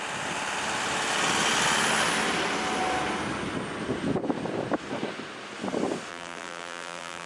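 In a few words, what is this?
wind and traffic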